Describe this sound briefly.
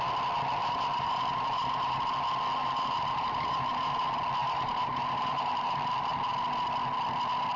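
Car driving at a steady speed: a loud, even drone with a constant high-pitched tone over it that does not change.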